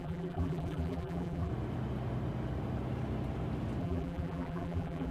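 Truck's diesel engine running at a steady low hum, with tyre and road noise, heard from inside the cab while cruising on the highway.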